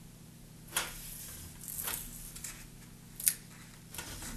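Double-sided window-kit tape being pressed and smoothed onto a wooden window frame by hand, giving a few short crackles and soft rustles of the tape, over a steady low hum.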